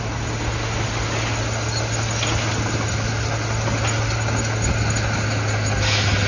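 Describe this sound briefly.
Dump truck engine running.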